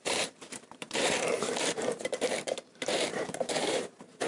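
Hand-held stainless-steel pineapple corer and slicer twisted down into a pineapple, its spiral blade crunching and tearing through the juicy flesh and fibrous rind. The crunching comes in several bursts with short pauses between turns of the handle.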